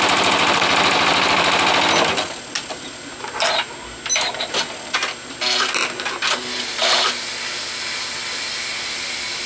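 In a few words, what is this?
sewing machine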